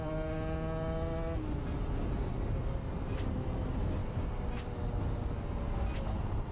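Kawasaki Ninja two-stroke single-cylinder engine revving high under acceleration, its pitch climbing, until the throttle is shut about a second in. After that a loud rush of wind noise covers the faintly running engine, with a few sharp clicks.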